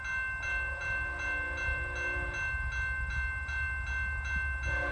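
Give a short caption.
Railway crossing bell ringing rapidly and steadily as the crossing signals activate.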